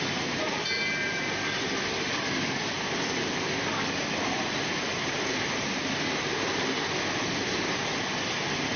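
Powered roller conveyor running with a loaded pallet rolling along it, a steady mechanical noise mixed with constant factory machinery sound.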